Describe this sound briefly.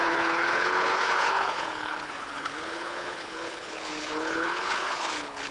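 Rally car engine running at high revs as the car slides past through snow.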